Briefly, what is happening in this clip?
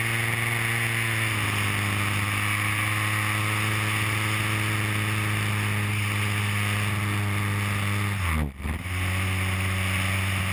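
DLE 30cc single-cylinder two-stroke gas engine of an RC Beaver model, heard close up from on board in flight. It runs steadily at high throttle, drops in pitch in two steps as the throttle is eased back.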